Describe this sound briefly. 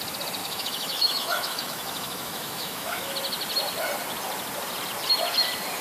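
Small songbirds singing.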